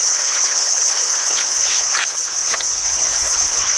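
Evening insect chorus: a steady, high-pitched shrill running without a break, with a few brief sharp sounds about one and a half to two and a half seconds in.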